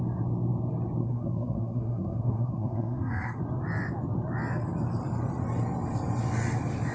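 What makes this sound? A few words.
crow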